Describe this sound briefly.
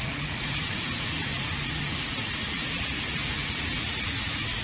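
Steady low city traffic rumble under a dense high-pitched din, the massed chattering of a huge winter roost flock of starlings, growing slightly louder.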